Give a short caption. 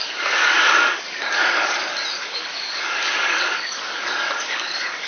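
Legs wading through shallow river water.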